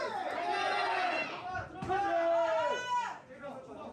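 Ringside spectators shouting encouragement at the fighters, several voices at once, then one long drawn-out shout that rises and falls about two seconds in and breaks off shortly after three seconds.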